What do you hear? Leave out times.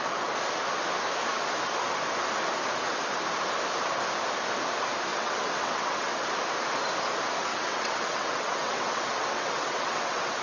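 Rushing water of a small cascade on a mountain stream.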